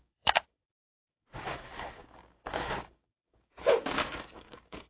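Clear plastic blister packaging being handled: two short sharp clicks, then two bursts of crinkling and scraping as the plastic tray is gripped and lifted.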